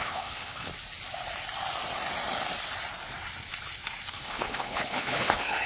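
A water jet spraying up from the ground, with a steady hiss of falling water, and a few short splashes about five seconds in as a baby elephant steps through the puddle.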